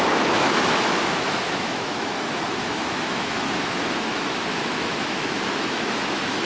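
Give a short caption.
Stormy sea surf.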